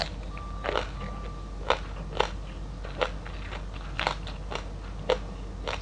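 A person chewing crisp food with the mouth close to the microphone: about ten sharp crunches, spaced roughly half a second to a second apart.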